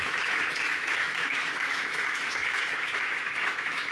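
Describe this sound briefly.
Audience applauding.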